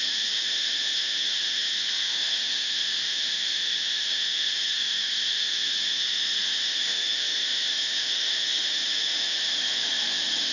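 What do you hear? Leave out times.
Insect chorus droning steadily in a continuous high-pitched buzz, unchanging throughout.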